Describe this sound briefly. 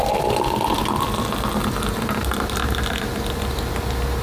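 Thick smoothie pouring from a plastic blender beaker into a drinking glass. The pour gives a gurgling sound whose pitch rises slightly as the glass fills, with light clicks of glass and beaker.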